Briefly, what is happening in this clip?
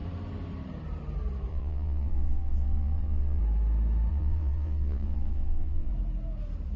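Mercedes-Benz 280 SL's six-cylinder engine heard from inside the open car as it drives off, a steady low rumble.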